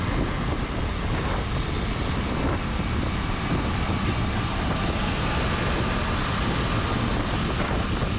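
Wind buffeting the microphone, a steady low rumble, over the running noise of a moving vehicle.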